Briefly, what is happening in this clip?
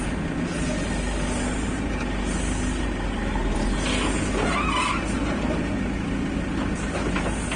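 JCB 3DX backhoe loader's diesel engine running steadily while digging, with a high hiss that comes and goes. A few sharp knocks sound through it.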